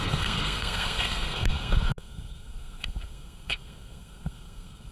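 Steady outdoor hiss with one sharp click a little over one and a half seconds in and a smaller one just after. It cuts off abruptly to quiet room tone with a few faint ticks.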